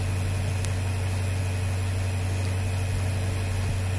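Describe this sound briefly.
Steady low electrical hum with a faint even hiss, unchanging throughout: background noise of the recording setup while nobody speaks.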